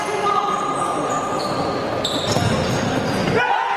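Futsal play on a wooden indoor court in an echoing hall: the ball bouncing and being struck, short high shoe squeaks and players calling out. Near the end a long shout goes up as the shot goes in on goal.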